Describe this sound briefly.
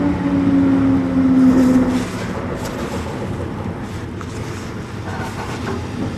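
Inside a JR 211 series 3000-number electric train car: the traction motor and gear whine falls steadily in pitch as the train slows.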